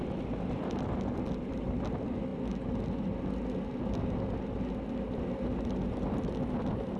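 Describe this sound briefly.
Wind buffeting the microphone of a handlebar-mounted camera on a racing bicycle: a loud, steady rush and rumble with scattered small clicks.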